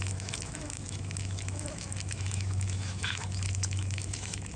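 People eating grilled fish by hand: scattered small clicks and crackles of chewing, tearing the fish apart and handling the leaves it is held on, over a steady low hum.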